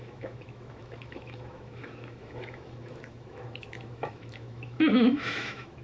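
Wet chewing and small sucking mouth sounds of eating fettuccine in a thick creamy cheese sauce, with a brief loud muffled hum and slurp about four and a half seconds in.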